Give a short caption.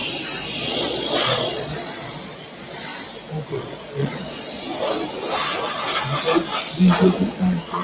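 Airbrush spraying satin varnish used straight from the bottle, unthinned.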